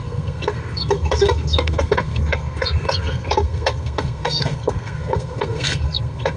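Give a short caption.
A brood of one-day-old Silkie chicks peeping continuously in short, high, downward-sliding peeps, with the mother hen's lower clucks mixed in. A steady low hum runs underneath.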